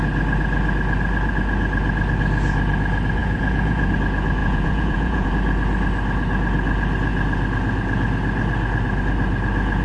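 Class 221 Super Voyager diesel-electric train standing at the platform, its underfloor diesel engines idling with a constant low hum and a steady high whine.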